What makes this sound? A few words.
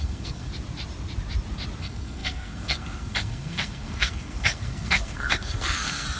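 dog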